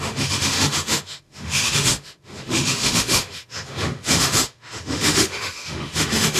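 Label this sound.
impact driver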